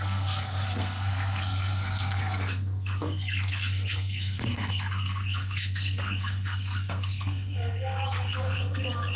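Budgerigars chattering with rapid, high chirps, which grow busier about two and a half seconds in. There is a steady low hum underneath and a single sharp knock about four and a half seconds in.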